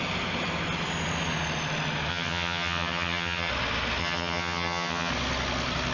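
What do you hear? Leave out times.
Tractor engines running as a line of antique farm tractors drives past one after another, the engine sound changing as each one comes by.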